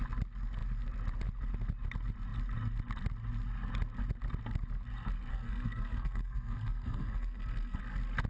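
Downhill mountain bike riding over a rough forest trail, picked up by a camera on a front mount: a loud, steady low rumble with irregular knocks and rattles from the bike jolting over the ground. It starts abruptly just after the beginning.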